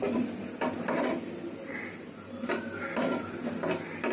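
A steel spoon scraping and clinking against a flat frying pan as shallow-fried tilapia fish fingers are lifted off it and set down on a stainless-steel plate, in irregular short scrapes and taps.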